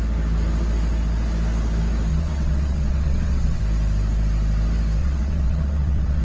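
Vehicle engine running steadily on the move, heard from inside the cab as an even, low hum with road noise over it.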